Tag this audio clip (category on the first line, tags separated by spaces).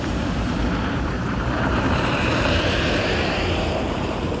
Sound effects > Vehicles
car vehicle automobile